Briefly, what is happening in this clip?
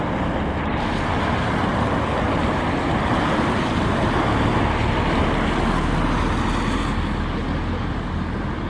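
Scania K400 diesel engine of a Marcopolo Paradiso New G7 1800DD double-decker coach running as the coach pulls away and drives past, with tyre noise on a wet road and other traffic.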